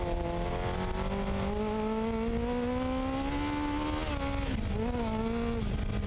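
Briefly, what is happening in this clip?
Kawasaki Ninja 750 inline-four motorcycle engine driving an off-road buggy, heard onboard under way.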